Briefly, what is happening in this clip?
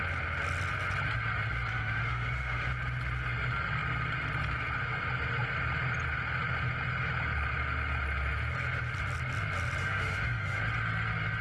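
Yamaha YXZ1000R side-by-side's three-cylinder engine running steadily, heard from inside the cab, with a few brief rattles or clicks.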